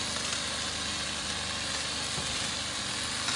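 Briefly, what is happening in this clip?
Water spraying from a pressure-washer wand onto clay roof tiles in a steady hiss, over the steady hum of the pressure washer's engine.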